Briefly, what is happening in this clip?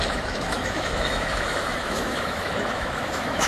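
Steady outdoor background rumble and hiss with no single distinct event, only a few faint ticks.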